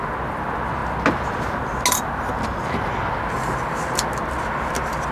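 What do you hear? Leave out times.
A few sharp clicks and knocks as a binnacle compass is gripped and twisted in its mount.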